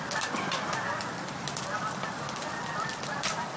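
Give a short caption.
Many geese honking at once in a steady chorus, with scattered sharp pops and crackles from a wood fire.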